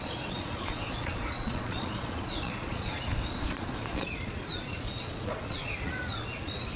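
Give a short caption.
Birds chirping in a quick series of short calls, over occasional knocks and scrapes of a wooden spoon against a metal cooking pot.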